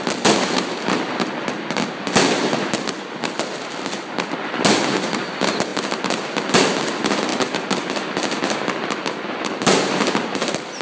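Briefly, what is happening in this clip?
Fireworks going off without pause: a dense run of bangs and crackling.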